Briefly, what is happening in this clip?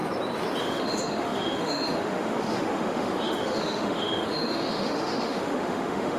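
Countryside ambience: small songbirds chirping and singing in short, repeated phrases throughout, over a steady, even rushing background noise.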